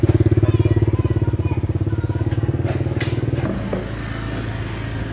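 Small motorbike engine running with a fast, even beat, then easing off about two-thirds of the way through to a quieter, steadier idle.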